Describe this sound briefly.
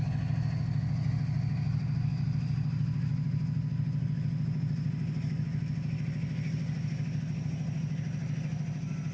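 Class 68 diesel-electric locomotive pulling away under power with a train of coaches.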